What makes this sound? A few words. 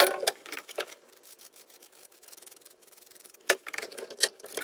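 drill press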